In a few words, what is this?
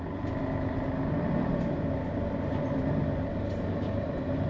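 bus engine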